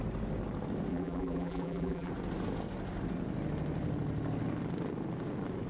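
Military helicopter flying over, its rotor and engine sound loud and steady.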